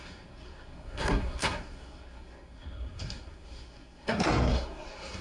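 A door opening and closing: two short knocks about a second in, then a louder, heavier thud near the end as it shuts.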